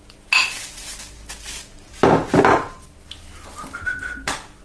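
A kitchen knife point jabbing through cling film stretched over ceramic bowls, and the bowls knocking on the worktop: a scatter of sharp taps and clicks, the loudest two close together about two seconds in.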